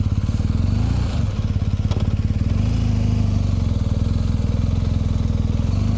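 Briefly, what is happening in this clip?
BMW GS motorcycle's boxer twin engine idling with an even pulse.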